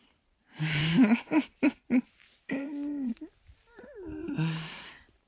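A sheep gives several short, low calls close to the microphone while it is scratched on the head, some of them with a breathy rush.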